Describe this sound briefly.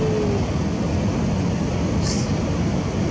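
Steady road and wind noise inside a moving minivan, driving in high wind.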